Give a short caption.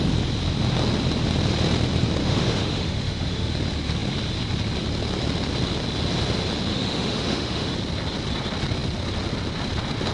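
Light aircraft's engine and propeller, heard from inside the cabin, running loud on the final approach with a faint steady whine, the noise dipping briefly several times.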